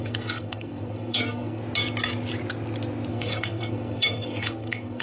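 A spoon stirring chicken pieces through a thick yogurt and green herb marinade in a glass bowl, the spoon clinking sharply against the glass several times at uneven intervals. A steady low hum runs underneath.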